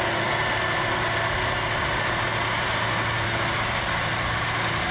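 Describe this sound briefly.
New Holland FR920 forage harvester running steadily while chopping maize: a constant machine drone with a steady whine that does not change.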